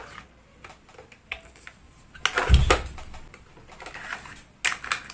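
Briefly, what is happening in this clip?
Small plastic organizer drawers being opened and shut while paper cards and inserts are handled: a scattered run of clicks, taps and rustles.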